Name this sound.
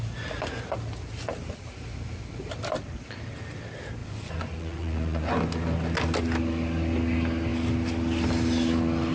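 outboard motor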